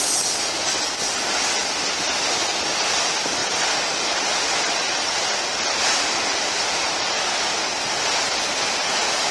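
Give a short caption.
Enclosed autorack freight cars rolling past on the rails, a steady rumble and rattle of steel wheels and car bodies.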